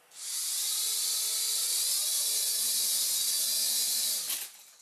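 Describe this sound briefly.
Toy RC quadcopter's small electric motors and propellers spinning up to a loud, high whine, with the pitch climbing as the throttle opens.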